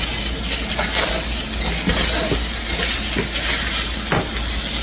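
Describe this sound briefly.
Fried rice sizzling in a stainless steel pan while a wooden spatula stirs it.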